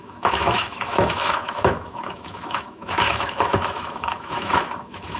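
Caramel-coated popcorn being stirred and tossed with a wooden spoon in a plastic bowl. It makes an irregular crunchy rustling with sharp clicks and knocks; the loudest come about a second and about two seconds in. The caramel has set hard, so the clumped kernels crunch as they are worked apart.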